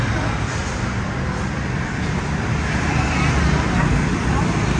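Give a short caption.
City street traffic, mostly motorbike engines.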